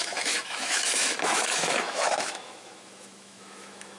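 Cardboard Priority Mail box being handled and opened, its flaps and sides rubbing and scraping against the hands and contents, stopping about two and a half seconds in.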